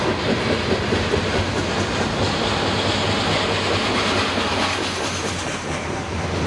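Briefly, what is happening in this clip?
Freight train of green container-loaded flatcars rolling past at speed: a steady, loud rumble of steel wheels on rail, with a fast, continuous clicking from the wheels.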